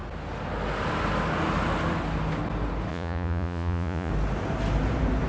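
Busy street traffic: car, bus and motorbike engines running and passing, with a steady wash of road noise that grows louder about half a second in.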